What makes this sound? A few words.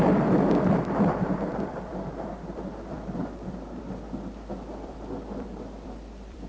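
rumble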